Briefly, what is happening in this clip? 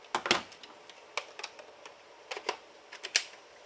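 Irregular clicks and clacks of a toy bolt-action gel blaster (Gang Jiang M24) being handled and worked by hand, in short clusters with a few louder knocks.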